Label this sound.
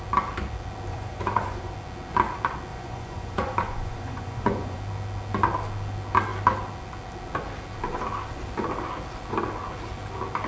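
spoon stirring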